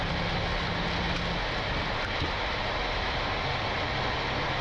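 Boeing 737 at takeoff thrust during rotation and liftoff, heard on the flight deck: a steady rush of engine and airflow noise, with a low hum that fades out about one and a half seconds in.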